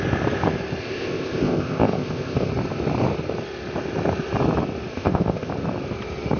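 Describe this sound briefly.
Wind buffeting the microphone over the running of a vehicle on the move, its loudness rising and falling unevenly.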